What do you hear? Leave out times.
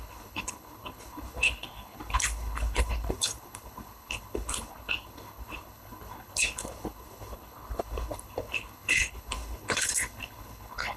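A person chewing and biting food close to the microphone: irregular wet mouth clicks and crunches.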